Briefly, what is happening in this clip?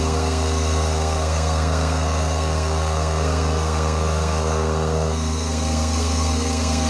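CNC-converted benchtop mini mill running, its quarter-inch carbide roughing end mill cutting a contour in quarter-inch steel plate at 7 inches per minute under flood coolant, over a steady motor hum.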